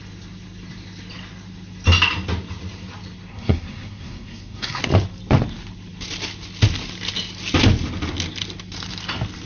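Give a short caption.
Kitchen dishes and utensils being handled, with irregular knocks and clinks at uneven intervals over a steady low hum.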